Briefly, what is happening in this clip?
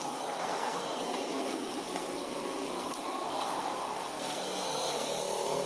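Motor vehicle noise: a broad engine-and-road rumble that grows louder.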